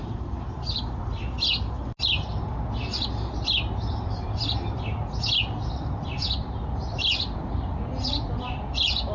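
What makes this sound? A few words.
bird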